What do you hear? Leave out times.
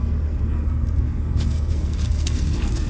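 A steady low rumble.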